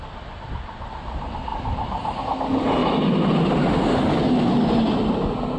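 A train passing, growing louder from about one and a half seconds in, loudest around the middle, then easing off near the end.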